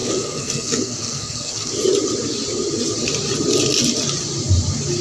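Soft handling noises of hands working food on a ceramic plate: a few small taps, a slightly louder one about four seconds in, over a steady hiss.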